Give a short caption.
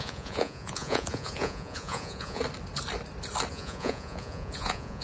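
Hard, clear ice cubes crunched between the teeth: many sharp, irregular crunches in quick succession.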